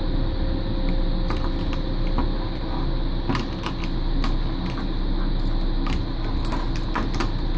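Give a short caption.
Scattered small plastic clicks and taps as a headphone earcup is handled and opened with a small screwdriver.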